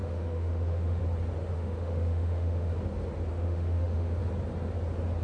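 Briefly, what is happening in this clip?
A boat's engine running with a steady low hum under the rushing of the propeller wake churning at the stern.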